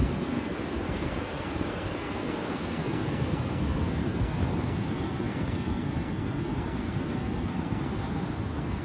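Ocean surf breaking and washing through channels between rock ledges: a steady rushing of churning seawater.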